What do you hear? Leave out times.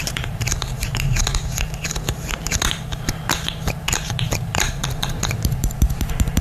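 Close-mic ASMR hand sounds: quick taps, clicks and scratching right at a condenser microphone.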